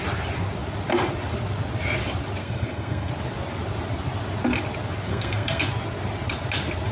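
Scattered clicks and light knocks from hand assembly of a wooden patio chair: wooden parts knocking together and loose metal screws clinking as they are picked from a pile. One sharp knock about a second in is the loudest, followed by a string of lighter clicks.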